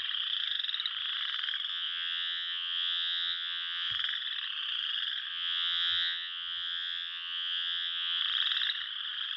Recorded on a Zoom H4 Recorder